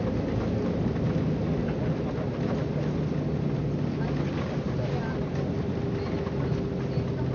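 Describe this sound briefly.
Airliner cabin noise during the landing roll.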